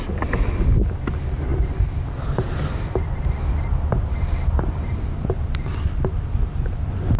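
Light, scattered clicks and taps of fishing tackle being handled: a soft plastic worm being rigged on a hook with the rod in hand, over a steady low rumble. A louder knock comes near the end as the baitcasting reel is taken up.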